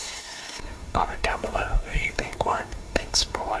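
Close ASMR whispering into a microphone, with sharp mouth clicks, starting about a second in. Before it comes a brief soft crinkly hiss from an object rubbed at the ear of a dummy-head microphone.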